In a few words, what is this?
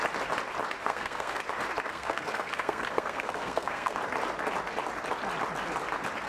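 audience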